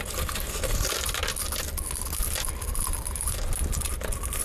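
A jarful of costume jewelry (metal chains, beads, rings and earrings) being dumped and shaken out of a plastic jar onto a tabletop: a run of irregular light clinks, rattles and clicks as the pieces tumble and land.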